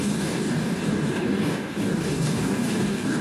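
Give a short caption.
Passenger coaches of a departing express train rolling past close by: a steady rumble of steel wheels on the rails, with a few knocks from the wheels over the rail joints.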